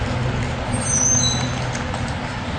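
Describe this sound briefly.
Young macaques eating soft fruit pieces by hand: faint chewing and handling clicks over a low steady hum.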